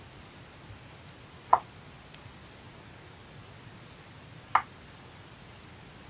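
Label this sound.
computer mouse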